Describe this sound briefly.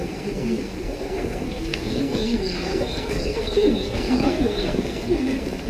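Murmur of people talking, with birds calling over it.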